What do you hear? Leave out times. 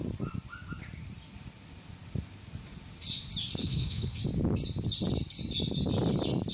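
Small caged parrots, a lovebird and a serindit (blue-crowned hanging parrot), chirping in rapid high trills.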